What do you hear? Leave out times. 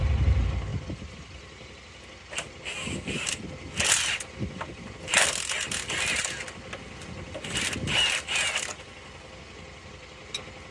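Honda Pioneer side-by-side's engine idling steadily.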